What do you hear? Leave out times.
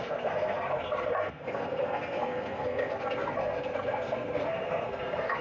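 Steady rush of water with a low steady hum beneath it.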